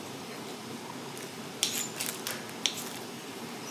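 Kitchen knife cutting grapes on a wooden cutting board: about four short taps of the blade against the board between two and three seconds in, over faint room noise.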